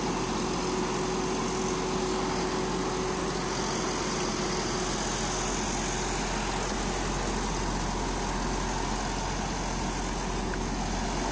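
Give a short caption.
John Deere 5075E tractor's 2900 cc common-rail diesel engine running steadily at about 1800 rpm, driving a rotary tiller through the PTO as it mulches banana stalks.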